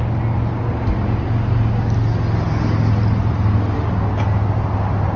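A steady low mechanical hum over a constant background noise, without breaks or changes.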